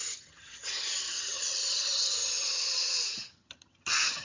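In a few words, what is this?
hiss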